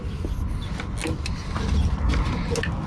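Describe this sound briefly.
Sharp plastic clicks and rubbing and scraping as a plastic EVAP charcoal canister is handled and needle-nose pliers work at the clip of a hose fitting on it.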